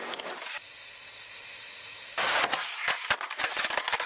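A skateboard hitting concrete in a fall. About two and a half seconds in it starts suddenly and loudly: a rapid run of knocks and clatter from the deck and wheels over a rough rolling rasp.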